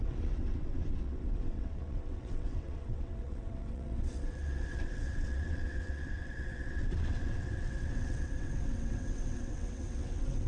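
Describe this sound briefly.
Electric train running along the track with a steady low rumble.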